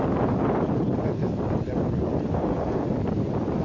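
Strong wind buffeting the camera's microphone: a steady, loud rushing rumble with no distinct events.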